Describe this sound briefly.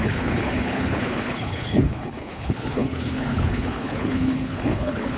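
Road traffic noise: motorbike and car engines running, with a steady low engine drone and a few sharp knocks.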